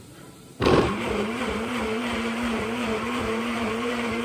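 Countertop blender switched on about half a second in, its motor running steadily as it blends a smoothie, then cut off near the end.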